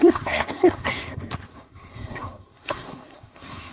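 A backpack making short squeaky noises as it swings, noises the hikers put down to the rice packed inside it, with faint footsteps on stone steps.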